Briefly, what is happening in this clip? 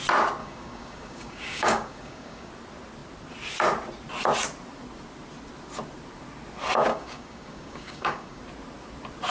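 Kitchen knife cutting fresh cucumbers on a wooden cutting board.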